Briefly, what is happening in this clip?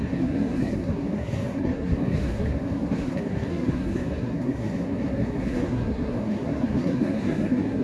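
Norfolk Southern mixed manifest freight cars (tank cars, covered hoppers and boxcars) rolling past at close range: a steady rumble of steel wheels on rail, with irregular clicks and clacks as the wheels cross rail joints.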